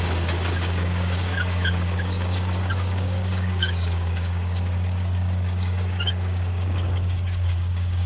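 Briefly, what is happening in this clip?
Heavy diesel machinery engine running steadily with a deep hum.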